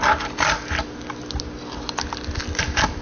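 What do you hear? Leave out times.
Knife filleting a lionfish on a wooden cutting board: a string of short scraping, crackling strokes as the blade cuts along the scaly skin and the fillet is lifted away, over a faint steady hum.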